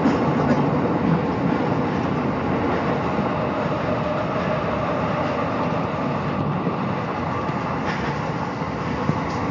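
Tokyo Metro Chiyoda Line subway train running through a tunnel, heard from inside the train: a steady rumble of wheels on rail and running gear, easing slightly in loudness. An onboard station announcement begins at the very end.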